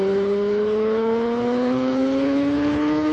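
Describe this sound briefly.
Kawasaki ZX-10R inline-four engine heard from onboard while lapping a racetrack. Its pitch climbs and falls through the corners, with sudden jumps at each gear change.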